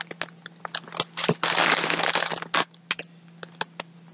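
Packaging crinkling and crackling as yarn is unpacked: scattered sharp crackles, with a denser stretch of rustling in the middle.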